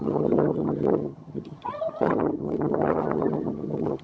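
Wind rumbling on the microphone, with a short, high, wavering voice-like call about two seconds in.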